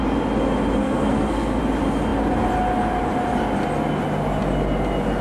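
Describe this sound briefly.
Running sound heard from inside a JR East 209 series 0 EMU motor car with its original, un-renewed traction equipment, the train moving at speed along the line. A steady rumble of wheels on rail carries a steady motor and gear hum.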